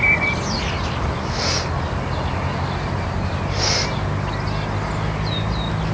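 Wild birds chirping faintly in short calls over a steady low hum, with two brief high hissy sounds about one and a half and three and a half seconds in.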